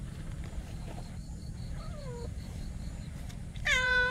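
Domestic cat meowing: a faint short meow falling in pitch about two seconds in, then one loud, clear meow near the end.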